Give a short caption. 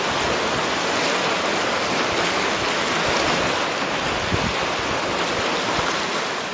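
Small waves lapping and washing against shoreline rocks.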